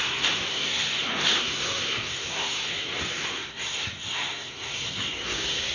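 A hand rubbing over a sheet of white sunmica laminate, pressing it down onto the plywood panel it has just been glued to so that it bonds. A run of soft, irregular rubbing strokes.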